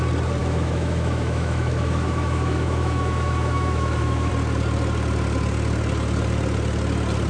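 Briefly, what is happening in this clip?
Tractor engine running steadily at low revs while the tractor is driven across a tilled field, a loud, even low hum with no revving.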